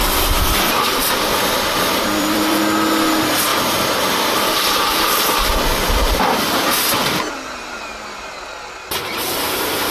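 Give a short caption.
Portland 1750 PSI electric pressure washer spraying: a steady high hiss of the water jet.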